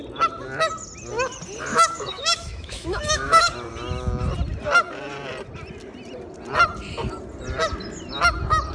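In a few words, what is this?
goose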